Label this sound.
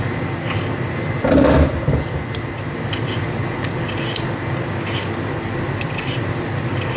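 vegetable peeler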